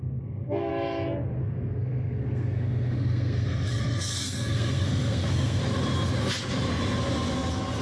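BNSF diesel freight locomotives, a GE ES44C4 leading a Dash 9, approach with a steady, loud, deep rumble. A short horn blast sounds about half a second in.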